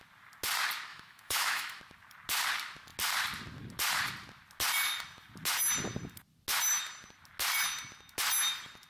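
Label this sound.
pistol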